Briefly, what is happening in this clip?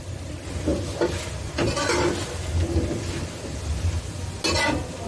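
Metal spatula scraping and clattering against a metal wok as diced pork is stirred and sautéed, over a steady sizzle of frying.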